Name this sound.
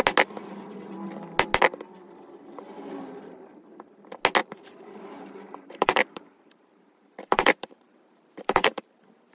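leather punch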